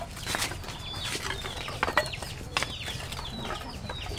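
Chickens clucking and cheeping in repeated short, high, falling chirps, with a few sharp knocks.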